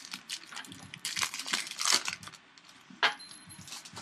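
Foil wrapper of a Topps Strata football card pack being torn open and crinkled by hand, a dense run of sharp crackles and rustles, with one sharper snap a little after three seconds in.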